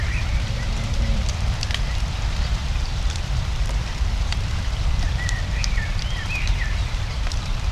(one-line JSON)
{"date": "2021-05-15 17:18:00", "description": "it started to rain, Reed warbler (Drosselrohsänger in german) singing\n17:18 Berlin, Buch, Mittelbruch / Torfstich 1 - pond, wetland ambience", "latitude": "52.65", "longitude": "13.50", "altitude": "57", "timezone": "Europe/Berlin"}